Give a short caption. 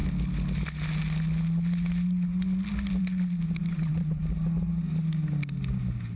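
Subaru BRZ's flat-four engine under hard autocross driving, its pitch climbing and dropping over and over as the driver goes on and off the throttle. A dense rumble of wind and wet road noise lies under it.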